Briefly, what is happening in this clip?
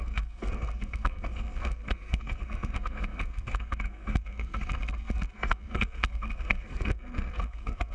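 Wind rumbling steadily over a kitesurfer's action-camera microphone, with the board slapping and hissing over the chop in quick, irregular hits.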